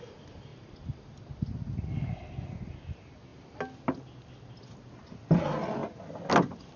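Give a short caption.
Paddling a canoe.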